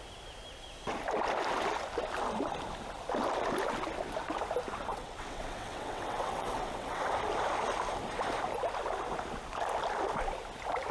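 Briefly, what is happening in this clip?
A person wading through a shallow river.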